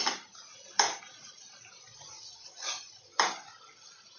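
A spoon stirring a wet dal-and-spice mixture in a kadhai, scraping and knocking against the pan about four times, loudest near the start and about a second in.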